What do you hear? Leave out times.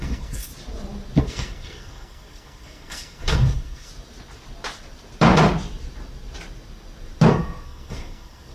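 Irregular knocks and clunks, about six of them, like cupboard doors or objects being handled in a kitchen.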